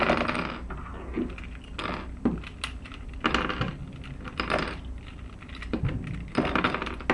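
Loose plastic Rubik's Cube pieces clattering and rattling against a tabletop as the cube is broken apart by hand, in several irregular bursts with sharp clicks.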